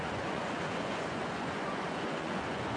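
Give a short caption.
Steady rush of a fast-flowing river, an even wash of water with no single splashes standing out.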